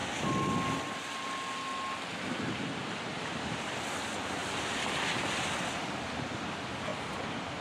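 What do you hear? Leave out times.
Traffic on a rain-wet street: tyres hissing on the wet road as cars and hybrid-electric city buses pass, swelling and fading with each vehicle.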